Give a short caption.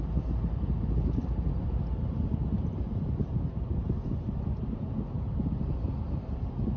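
Steady low rumble of a car driving along a freeway, tyre and engine noise heard from inside the cabin.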